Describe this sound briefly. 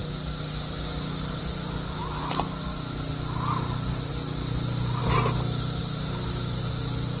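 Steady high-pitched insect chorus that swells and fades. Over it, an Element RC Gatekeeper rock crawler knocks and scrapes now and then as its tyres and chassis climb over rocks and roots.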